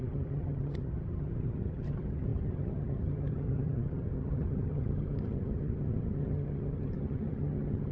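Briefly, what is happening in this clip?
Low, steady engine drone of a ship on the water, with a continuous hum and a rumble that swells now and then.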